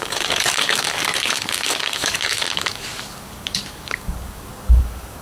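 Clear plastic parts bag crinkling as it is handled to get at a model tyre, for about three seconds. Then come a few light clicks and a dull thump near the end.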